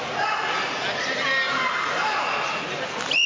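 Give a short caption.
Spectators talking and calling out in a large sports hall, many voices overlapping.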